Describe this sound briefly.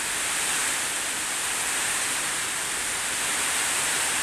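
Heavy rain pouring down in a tropical windstorm: a dense, steady hiss that swells and eases slightly as the gusts come and go.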